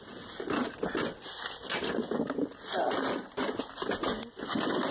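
Irregular knocks and clatter of a small wooden-bed utility trailer being heaved and flipped back onto its wheels, with dry leaves crunching underfoot and a few short voice sounds of effort.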